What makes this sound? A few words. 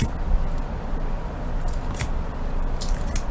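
card holder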